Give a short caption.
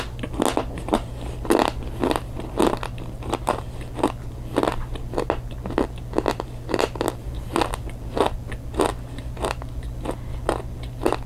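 Close-miked crunching and chewing of a small Mexican clay pot treat, a baked clay cup filled with white powder.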